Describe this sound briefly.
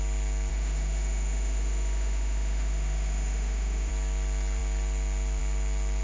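Steady electrical mains hum: a constant low drone with a ladder of overtones and a faint high whine above it, unchanging throughout.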